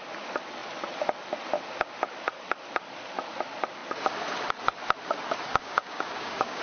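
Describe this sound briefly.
A stream running steadily throughout.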